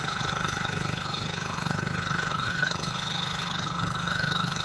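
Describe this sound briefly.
Walk-behind rotary tiller's small air-cooled single-cylinder diesel engine running steadily while its tines churn soil.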